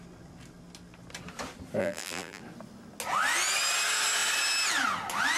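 Hair dryer motor spinning up with a rising whine after a few clicks, running steadily, then winding down about four and a half seconds in and spinning up again: the dryer coming back on after being dunked in water, then cutting out and restarting.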